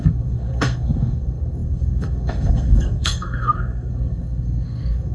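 A person's small mouth and throat noises: a few faint sharp clicks, and a short wavering vocal sound a little past halfway, over a low steady room hum.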